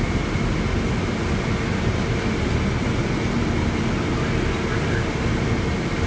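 Steady engine and cabin rumble inside an airport shuttle bus, with a faint steady whine over it.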